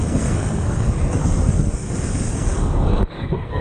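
Surfboard planing across the water: a steady rush and hiss of water and spray, with wind buffeting the microphone. It drops off abruptly about three seconds in.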